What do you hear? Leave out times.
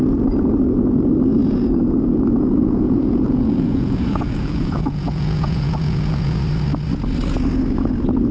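Steady rumbling noise from a bicycle-mounted camera riding along a city street: wind, road and traffic noise.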